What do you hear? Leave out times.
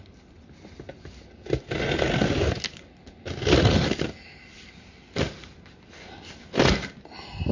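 Flaps of a large cardboard box being pulled open and bent back by hand: scraping, creasing and sharp cracks of cardboard in irregular bursts.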